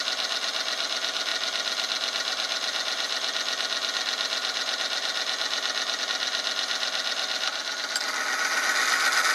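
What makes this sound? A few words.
oil test machine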